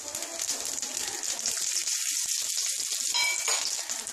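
Whole cumin seeds, radhuni and a bay leaf sizzling with fine crackling in a teaspoon of hot oil in a kadai: the tempering (phoron) frying.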